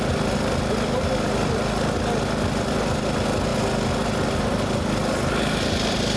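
Boat engine running steadily: a constant even drone with noise over it, unchanging until it cuts off at the end.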